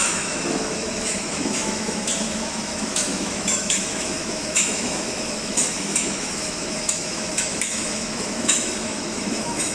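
Child's battery-powered ride-on toy car driving on a tiled floor: a steady hum from its small electric motors with the rattle of its hard plastic wheels, and irregular sharp clicks and knocks throughout.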